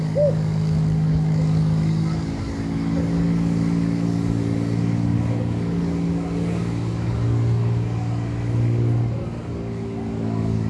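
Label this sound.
dove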